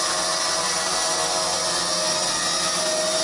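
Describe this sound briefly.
JDRC JD-20S small quadcopter's motors and propellers whining steadily in flight, several steady tones together.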